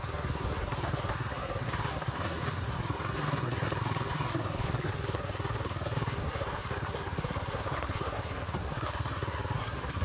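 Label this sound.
motorcycle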